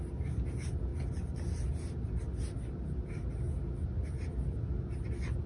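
Marker tip making short, light strokes on sketchbook paper, a faint irregular scratching over a low steady background hum.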